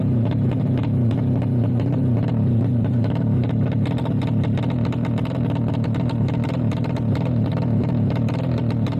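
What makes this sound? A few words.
motorcycle engine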